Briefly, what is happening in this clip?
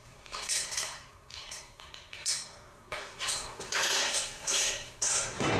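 Footsteps crunching over broken ceramic wall tiles and debris.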